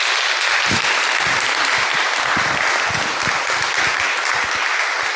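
Congregation applauding, a steady mass of clapping.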